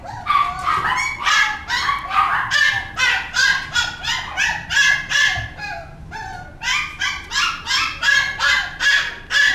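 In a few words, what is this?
dog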